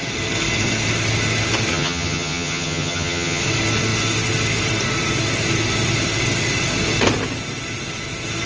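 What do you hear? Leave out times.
Steady workshop machinery drone with a low hum and a hiss. Over it come a few sharp knocks and clatters from car body parts being handled in the trunk.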